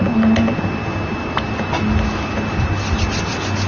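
Hands rubbing together close to a phone's microphone: a few faint clicks, then a quick run of faint scratchy rubbing strokes in the last second.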